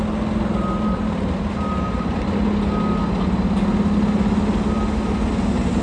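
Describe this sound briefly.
Fire engine's diesel engine running as the truck backs up.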